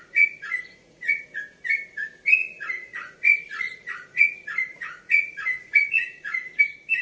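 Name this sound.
bulbul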